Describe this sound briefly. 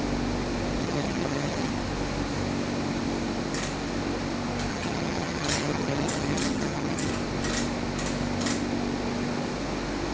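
Single-cylinder flathead Briggs & Stratton 5 hp engine running at a steady speed, with a few short metallic clinks from tools at intervals.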